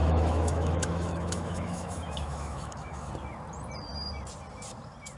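A vehicle's low engine hum fading away over the first four seconds or so, with birds chirping faintly and a few light clicks.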